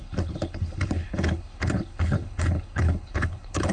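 Irregular clicks and knocks from a plastic star-shaped hold-down knob being unscrewed by hand, the retainer that holds the jack kit and spare tire under the cargo floor.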